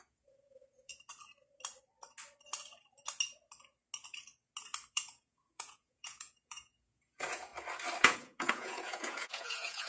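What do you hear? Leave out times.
Spoon stirring sugar into vinegar in a bowl.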